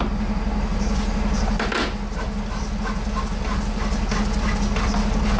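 Hand screwdriver driving a Torx screw into a car's rear light cluster: a click, a sharper click about two seconds in, then soft small ticks about twice a second as the screw is turned. A steady low hum sits underneath.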